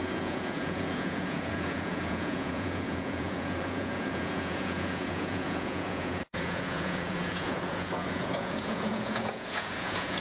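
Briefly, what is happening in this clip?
Large tracked hydraulic excavators working at a dig, their diesel engines running under load with a steady low hum.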